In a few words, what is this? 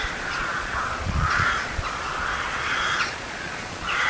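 animal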